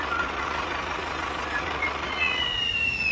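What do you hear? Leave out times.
Steady engine drone of a tractor.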